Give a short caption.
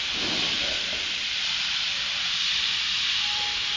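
Weighted push sled sliding across artificial turf: a steady scraping hiss.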